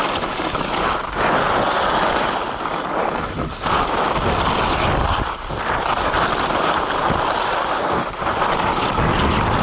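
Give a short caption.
Skis running down a groomed piste.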